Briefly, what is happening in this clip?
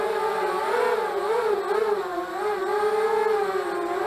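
Eachine Falcon 180 racing quadcopter's brushless motors and propellers whining as it flies low, the pitch wavering up and down with each throttle correction.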